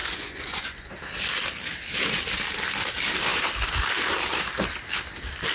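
Thin white packing paper crinkling and rustling in irregular bursts as hands unfold and smooth it.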